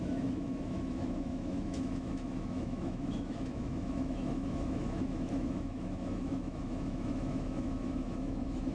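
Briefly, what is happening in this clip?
Inside a Stadler FLIRT electric multiple unit (SŽ class 510) running at steady speed.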